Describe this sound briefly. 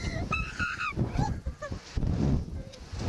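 Two young women laughing and shrieking in high, gliding bursts while riding a Slingshot reverse-bungee ride, with wind rushing over the microphone underneath.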